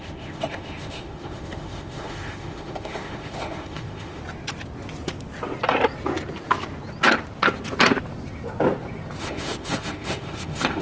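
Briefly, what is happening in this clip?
Black plastic crankcase ventilation filter housing on a Cummins ISX engine being handled and worked loose by gloved hands: scattered clicks, knocks and scraping.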